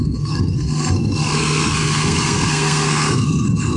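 Truck engine running with a steady low hum. From about one and a half seconds in, a rushing hiss rises over it for about two seconds, then falls away.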